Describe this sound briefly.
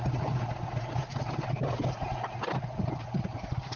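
Dishes being washed by hand in a stainless steel sink: a thin stream of tap water splashing onto a plastic tray, with repeated knocks and clatters of the tray and dishes against the sink. A steady low hum runs underneath.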